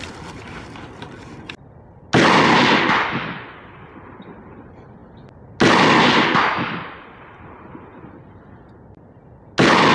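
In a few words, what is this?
rifle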